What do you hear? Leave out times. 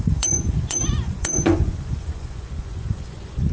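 Hammer tapping a bearing down into the steel bearing housing of a hand tractor's gearbox, metal on metal. A few scattered strikes come first.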